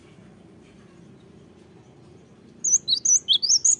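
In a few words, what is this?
tit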